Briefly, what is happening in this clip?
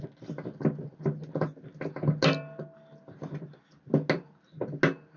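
Hammer tapping a steel punch to drive and peen a metal pin through a machete handle's bolster: irregular light metallic taps, with three much harder strikes.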